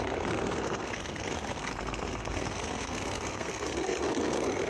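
Wheels of a Hulken rolling bag trundling over brick paving, making a steady rumble with faint clicks.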